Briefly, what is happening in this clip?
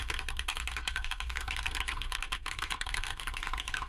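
Fast, continuous typing on a plateless Grid600 tray-mount mechanical keyboard with stock Gateron Yellow linear switches and GMK keycaps, center post removed. It has a hollow sound with more PCB sound than case sound.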